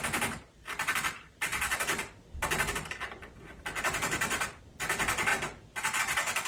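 White pastel pencil being sharpened to a point: short scraping strokes repeated about once a second, some seven in a row.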